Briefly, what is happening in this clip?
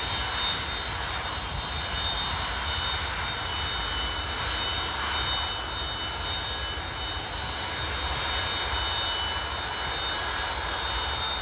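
The four Progress D-18T turbofans of an Antonov An-124-100-150 Ruslan running as the freighter taxis slowly.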